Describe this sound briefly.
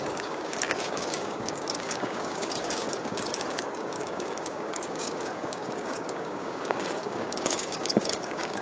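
Metal climbing gear on a harness rack, carabiners and quickdraws, clinking in short scattered rattles as a climber moves up rock, over steady background noise.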